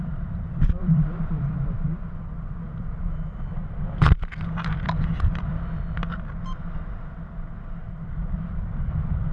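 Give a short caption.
Wind rushing over the camera microphone of a paraglider in flight, a steady low rumble.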